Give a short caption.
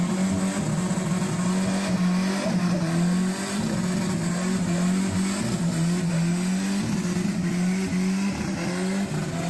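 Turbocharged, rear-wheel-drive VW Gol doing a long burnout: the engine is held high in the revs, its pitch rising and dipping over and over as the throttle is worked, over the noise of the spinning rear tyres.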